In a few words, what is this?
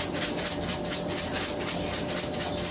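kitchen utensil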